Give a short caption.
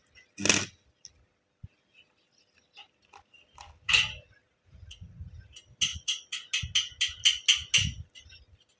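Sharp metal knocks and clinks on the steel bars of a gate being worked on by hand.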